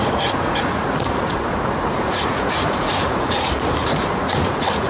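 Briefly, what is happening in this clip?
Irregular rustling, crackling and scraping of dry leaves and twigs being handled on the forest floor, with a couple of dull knocks.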